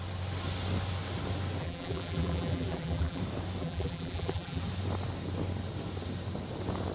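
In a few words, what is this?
combine harvester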